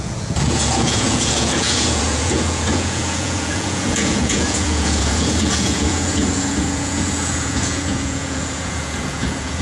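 Diesel engine of a heavy utility truck towing a wood chipper running as it drives off slowly, with a steady low hum that comes up about half a second in. Intermittent clanks and rattles come from the rig as it moves.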